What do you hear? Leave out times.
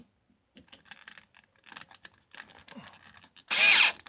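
Cordless drill wired by cord to a jump box, driving a screw into a wooden block: faint clicking and crackling as the screw turns in.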